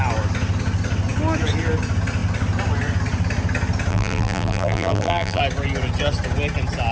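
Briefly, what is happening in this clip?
1922 Mack Model AB truck's four-cylinder gasoline engine idling steadily with an even, rapid firing pulse.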